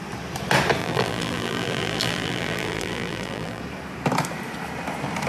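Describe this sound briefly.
Small laptop screws clicking and rattling in a clear plastic parts tray and being driven into a laptop's bottom case with a screwdriver. Irregular sharp clicks and taps, a few of them louder knocks.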